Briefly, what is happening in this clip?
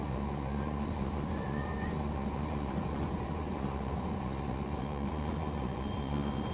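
Inside a 2011 NABI 416.15 (40-SFW) transit bus, heard from the rear seats: its Cummins ISL9 diesel engine running at a steady pace, with a steady whistle riding over the low drone.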